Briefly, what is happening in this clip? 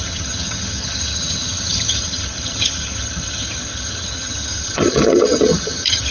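Handling of spiny chestnut burrs on stony ground with a large blade: sharp clicks and brief rustling.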